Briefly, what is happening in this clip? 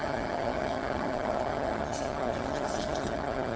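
Steady mechanical hum.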